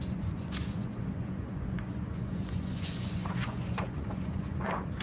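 A sheet of paper being handled and slid away on a desk: faint rustling with a few light taps, the sharpest near the end, over a low steady hum.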